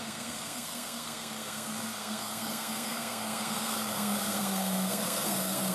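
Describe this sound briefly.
Pulling tractor's engine running flat out under load on a sled pull.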